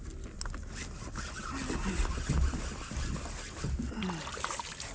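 Water lapping against a kayak hull, with a steady low rumble of wind on the microphone and a few faint knocks.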